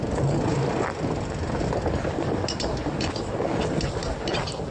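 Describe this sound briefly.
Mountain bike rolling fast down a dirt singletrack: a steady rush of tyres on the ground, broken by irregular clicks and clinks as the bike's parts rattle over bumps.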